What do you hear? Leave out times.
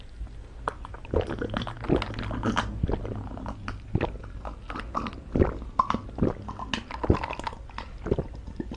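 Close-miked eating and drinking: irregular wet clicks of chewing and swallowing.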